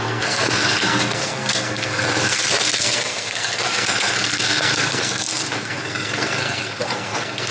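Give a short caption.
Toyota Tundra pickup crawling slowly over a rocky trail: the engine runs at low revs while the tyres crunch over loose rock. Sharp knocks of stone stand out.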